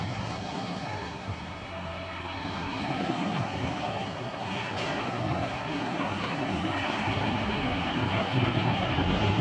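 Ocean surf breaking and washing up the beach: a steady rush that grows louder over the second half, with wind buffeting the microphone.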